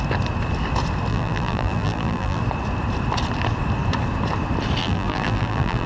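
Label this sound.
wind noise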